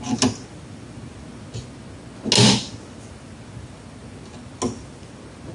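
A few small clicks and one louder tap from a hand tool working the two screws that hold the hot end on an Ender 3 Pro 3D printer. The tap comes about two and a half seconds in; the rest is faint.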